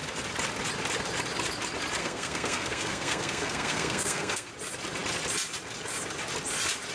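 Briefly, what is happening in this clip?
Several vintage stationary engines with open spoked flywheels running together, with sharp exhaust reports at uneven intervals over a dense running noise.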